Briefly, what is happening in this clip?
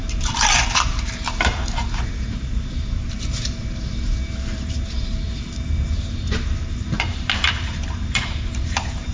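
Small steel valve-train parts clicking and clinking as they are handled and fitted into a Detroit 2-53 cast-iron cylinder head, in scattered light taps, over a low steady hum.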